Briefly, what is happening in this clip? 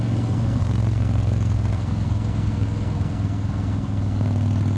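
Motorcycle engine running steadily at road speed, heard from a camera mounted on the bike.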